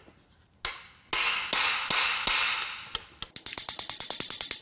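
Hammer blows on metal, five sharp ringing strikes about 0.4 s apart, as a stuck connecting rod is knocked at in the bottom end of a blown VW 2.0 TSI EA888 engine. About three and a half seconds in, a ratchet wrench takes over, clicking rapidly at about ten clicks a second.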